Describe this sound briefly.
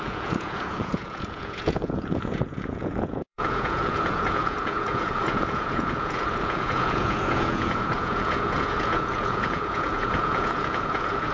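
Wind rushing over a bicycle-mounted camera's microphone while riding at speed on a tarmac road, with small rattles and knocks from the bike over the road surface and a steady high whine.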